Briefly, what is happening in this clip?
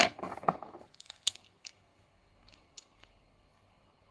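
A foil-lined cardboard candy box rustling and crinkling as it is torn open.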